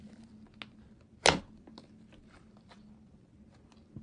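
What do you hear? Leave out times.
Fluffy white slime squeezed and pressed by hand, crackling and popping with small clicks.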